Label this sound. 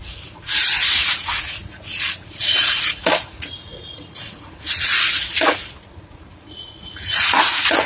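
dough kneading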